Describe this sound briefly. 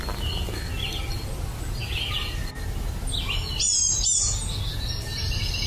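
Birds chirping and calling again and again, in short high chirps and quick pulsed trills, over a steady low rumble.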